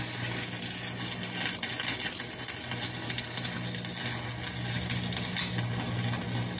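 Electric arc welder laying tack welds: a continuous crackle with frequent sharp pops, over a steady low hum.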